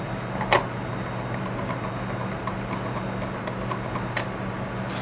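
A few light clicks of a screwdriver against the screws of a Stenner peristaltic pump's feed rate housing cover as they are retightened, the clearest about half a second in and two more near the end, over a faint steady hum.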